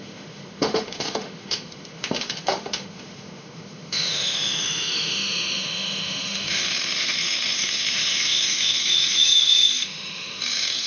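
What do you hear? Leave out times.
A few light metallic clicks from handling the parts.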